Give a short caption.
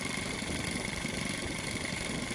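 Small engine of an RC model Cessna 182 idling steadily on the ground with its propeller turning, while it is being tuned after break-in.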